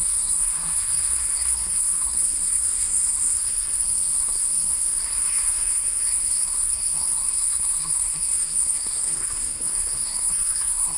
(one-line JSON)
{"title": "明峰村, Beinan Township - Birdsong and Frogs", "date": "2014-09-07 07:59:00", "description": "In the morning, Birdsong, Frogs, Traffic Sound", "latitude": "22.87", "longitude": "121.10", "altitude": "277", "timezone": "Asia/Taipei"}